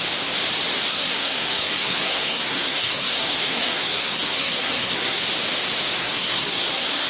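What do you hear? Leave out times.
Steady rush of water pouring over a low manmade waterfall, an even, unbroken hiss.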